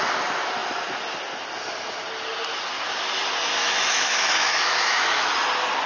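Airbus A330 airliner's turbofan engines running at taxi power as it rolls along the runway: a steady jet rumble and hiss, with a high whine that swells about three and a half seconds in and eases off near the end.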